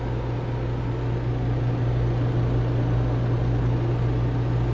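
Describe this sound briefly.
Steady low hum with an even hiss over it, the running noise of a lampworking torch burning at the glass-bead bench.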